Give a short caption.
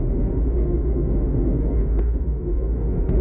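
Steady wind rush and rumble on the microphone of a handlebar-mounted camera on a moving bicycle, mixed with tyre noise on rough asphalt.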